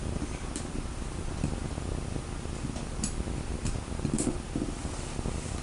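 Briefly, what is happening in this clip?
A few faint metal clicks and taps as the small parts of a Walther P99 QA slide, the striker and decocking lever, are worked together by hand.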